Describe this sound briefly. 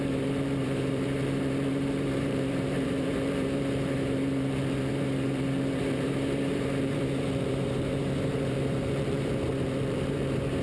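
Extra 300's six-cylinder Lycoming engine and propeller running hard, heard from inside the cockpit during aerobatics.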